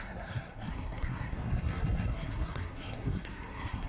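Voices calling and shouting across a football pitch, short and scattered, over a steady low rumble.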